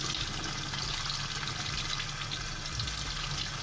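Cold tap water running in a steady stream over a small vape coil held under it, splashing into a stainless steel sink.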